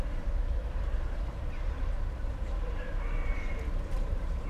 frankfurt/oder, holzmarkt: river bank - the city, the country & me: ambience at the oder river
ambience at the oder river
the city, the country & me: september 27, 2014